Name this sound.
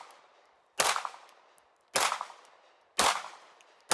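pistol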